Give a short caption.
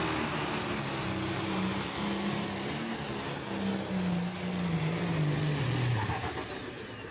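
Turbocharged diesel engine of a John Deere pro stock pulling tractor running flat out under load while it drags the weight sled.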